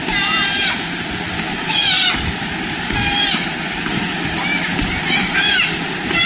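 Children's high-pitched voices calling and shouting from a distance, a short call every second or two, over the steady rush of a rocky mountain stream.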